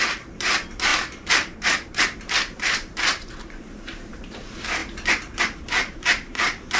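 Slicker brush raked through matted hair on a dog's tail in quick, even strokes, about three a second, pausing briefly about halfway through: the brush dragging against tangles.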